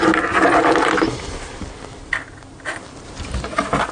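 Handling noise from a Sinclair ZX81's plastic case being picked up and turned over: a dense scraping rustle for about the first second, then a few light knocks.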